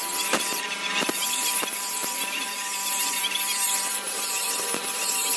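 Electric grinding wheel running with a steady hum while a knife blade of hardened ball-bearing steel is pressed against it, giving a continuous high grinding hiss with a few faint clicks.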